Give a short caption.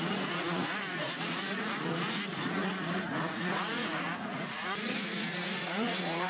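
Several motocross bike engines racing on a track, their pitch rising and falling over and over as riders work the throttle and shift gears, with more than one bike often heard at once.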